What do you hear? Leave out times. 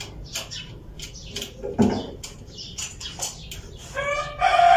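Scattered light metallic clicks and taps as hands work loose parts on a petrol generator's frame.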